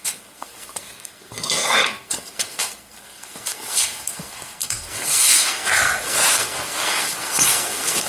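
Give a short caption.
Metal clinks and scrapes of a steel pinch bolt being worked into a MacPherson strut's hub carrier clamp.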